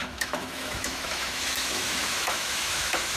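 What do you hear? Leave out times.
Wet concrete sliding down a ready-mix truck's chute into a footing form, with a shovel and rake scraping and knocking through it in a string of sharp strokes.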